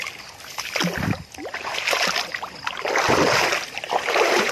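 Shallow creek water sloshing and splashing in irregular bursts as someone moves through it, loudest about three seconds in.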